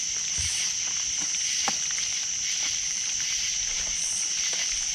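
Steady, high-pitched chorus of night insects such as crickets, with a few faint clicks.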